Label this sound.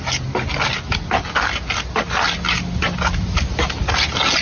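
hand tool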